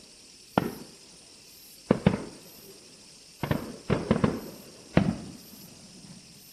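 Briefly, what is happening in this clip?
Fireworks shells bursting.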